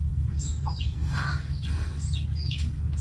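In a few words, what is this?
bird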